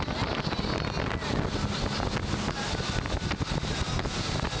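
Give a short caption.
Open power boat running at speed: a steady low engine drone under heavy wind buffeting on the microphone.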